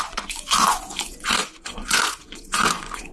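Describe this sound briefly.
Close-miked eating: a person chewing and biting with crisp crunches and wet mouth smacks, and noodles slurped in a few longer noisy pulls.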